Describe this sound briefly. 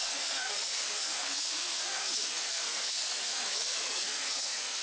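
Steady rushing of a waterfall falling into a pool, with faint voices of people mixed in.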